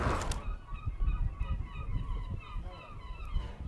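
Many birds calling faintly in the distance, short repeated honk-like calls over a low wind rumble. Wind noise on the microphone is heard at the start and cuts off about half a second in.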